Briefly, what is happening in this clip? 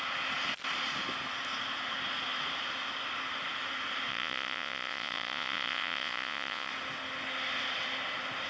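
Valtra tractors' diesel engines running as they drive along a gravel road toward the microphone: a steady engine drone.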